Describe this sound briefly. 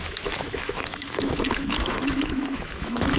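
Twigs, branches and dry forest litter crackling and snapping as someone pushes through woodland undergrowth, with irregular sharp clicks throughout.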